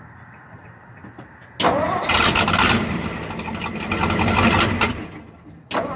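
1959 Ford F600 truck engine started about one and a half seconds in, running loudly for about three seconds before dying away, then starting again about five and a half seconds in.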